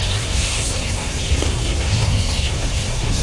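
Outdoor rural ambience: a few short bird whistles over a steady hiss and a low rumble.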